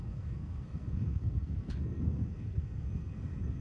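Steady low outdoor rumble, uneven in level, with one short high click about two seconds in.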